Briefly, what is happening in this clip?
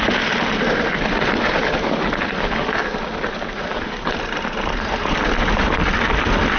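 Mountain bike riding on a frozen sandy trail.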